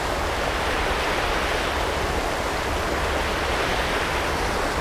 dry grass, broken trees, high stems, it seems there were high waters here recently